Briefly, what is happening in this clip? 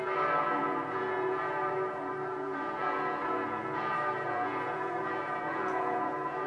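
Bremen Cathedral's large church bells pealing, several bells swinging and striking over one another in a continuous, overlapping ring.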